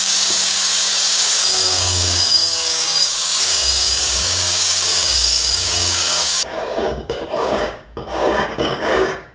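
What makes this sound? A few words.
file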